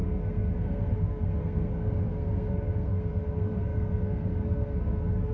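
Diesel engine of a farm machine running steadily at a constant speed: a low rumble with a steady whine over it.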